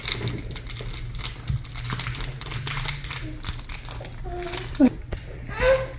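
Chocolate bar wrapper crinkling with many small irregular crackles as a child's fingers peel it open.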